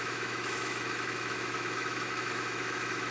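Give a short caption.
Wood lathe motor running at speed with the turned lidded pot spinning in its chuck while friction polish is applied with a paper towel.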